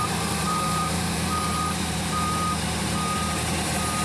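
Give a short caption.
Heavy diesel engines of a tracked excavator and a dump truck running.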